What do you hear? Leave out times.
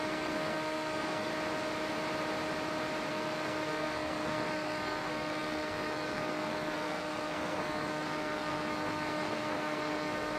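The electric motor and pusher propeller of an FX-61 flying wing running at steady throttle, a constant droning whine with air rushing past underneath. It is heard through the aircraft's own onboard camera.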